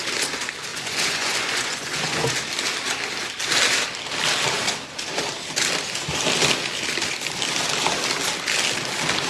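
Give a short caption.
Brown kraft packing paper rustling and crinkling as it is pulled out of a cardboard box, a steady run of crackles.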